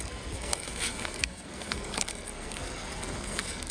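Steady outdoor street noise with a low rumble, broken by a few short crackles and clicks.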